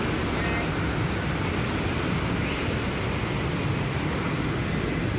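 Steady low rumble of city road traffic, with a few faint brief high squeaks over it.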